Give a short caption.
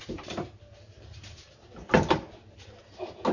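Clicks and knocks of the Hyundai Starex sliding door's latch and handle parts being worked by hand inside the stripped door.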